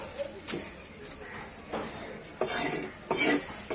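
Heavy cleaver chopping and knocking on a wooden chopping block while cutting trevally into chunks: a sharp knock under a second in, then two longer, noisier bursts of clatter about three seconds in.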